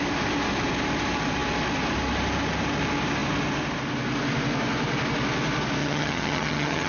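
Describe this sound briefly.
Diesel engines of a subway snow-thrower work train, diesel locomotives coupled to rail snow-thrower units, running at close range as the train creeps past: a loud, steady engine drone with a low hum.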